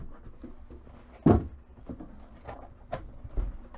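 Cardboard helmet box being handled and turned by hand on a table: rubbing and scraping with a few knocks, the loudest about one and a half seconds in.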